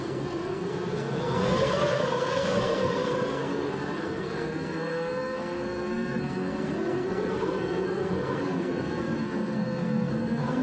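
Onboard sound of a McLaren Formula One car's engine, its note rising and falling in pitch as the revs change, with a louder rising sweep near the end.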